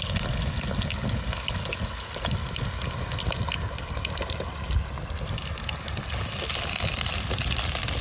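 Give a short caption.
Chicken pieces frying in hot oil in a karahi.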